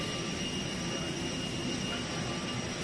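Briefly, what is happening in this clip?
Aircraft turbine engines running on the apron: a loud, steady rush of engine noise with a faint high whine held throughout.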